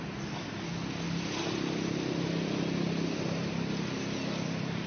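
A steady low motor hum under an even outdoor hiss, with a few faint high chirps.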